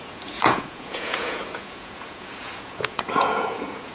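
A single sharp knock a little over half a second in as tools are handled, followed by faint rattling and a few light clicks near the end.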